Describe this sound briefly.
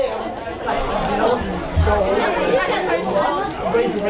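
Several people talking at once close by: overlapping, steady chatter of conversation, with no single voice standing out.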